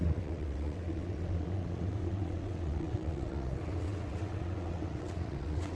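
Steady low mechanical hum with one constant note, over the indistinct background noise of a large hall; a couple of brief faint clicks about five seconds in.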